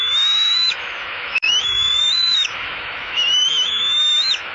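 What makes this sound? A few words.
bald eagle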